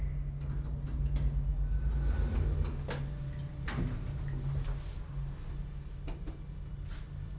wolfsburg, willy brandt platz, hotel, flur, aufzug, foyer
schritte auf dem hotelflurteppich, holen und fahrt mit dem aufzug, gang aus dem foyer
soundmap:
social ambiences, topographic field recordings